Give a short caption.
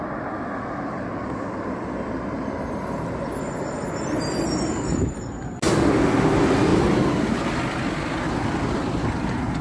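Road traffic passing.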